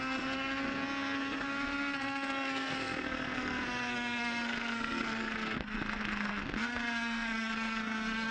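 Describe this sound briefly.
Sport motorcycle engine running at high revs under way, its pitch rising and falling with the throttle.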